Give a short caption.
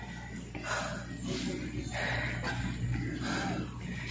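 A man breathing hard.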